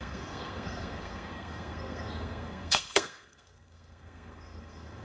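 Two sharp cracks about a quarter second apart, a little under three seconds in: a pneumatic air cannon firing and its finned metal bolt striking a target of stacked plywood sheets.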